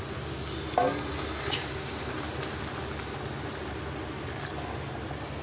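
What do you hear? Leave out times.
Boiling water poured onto fried rice and masala in a metal pot, the mixture sizzling and bubbling steadily. A few short metal clinks.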